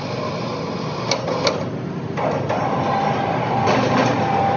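Steady mechanical noise with two sharp metallic knocks early on, and a steady whine that sets in about halfway through.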